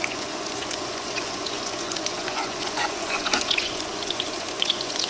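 Potato latkes sizzling in a thin layer of hot oil in a cast iron skillet: a steady frying hiss with scattered sharp crackles and pops.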